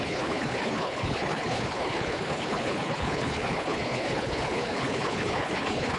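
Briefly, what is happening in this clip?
Heavy rain falling steadily, an even wash of noise that holds the same level throughout.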